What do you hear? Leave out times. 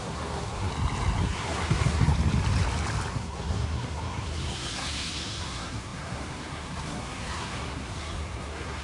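Small waves from a calm sea washing gently onto the beach as the tide comes in, a steady soft wash.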